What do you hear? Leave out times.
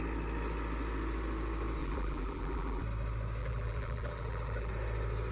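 Caterpillar D4C bulldozer's diesel engine, first idling unevenly.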